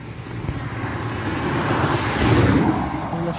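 A passing vehicle: a rushing noise that swells, peaks a little past halfway and fades away. A sharp click right at the start and a short voice sound near the end.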